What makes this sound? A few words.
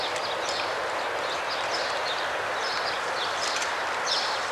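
animal chirps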